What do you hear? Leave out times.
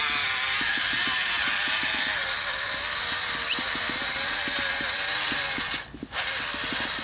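WPL B36 Ural 4320 6x6 RC truck's electric motor and gear drivetrain whining and grinding as it crawls through mud. The pitch rises and falls with the throttle, with a few brief drops where the throttle eases off.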